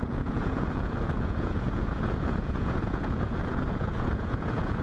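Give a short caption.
Bass boat's outboard motor running under way, with wind on the microphone.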